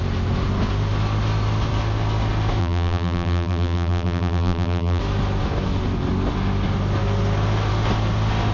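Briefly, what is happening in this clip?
Side-by-side UTV engine running hard under throttle on sand, heard from inside the cab.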